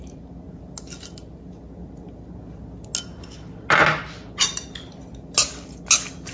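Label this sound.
mixing bowl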